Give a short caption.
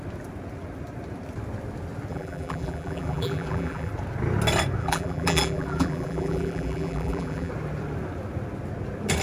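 A steel ladle scooping liquid from a pot and pouring it into paper cups, with a few sharp metal clinks.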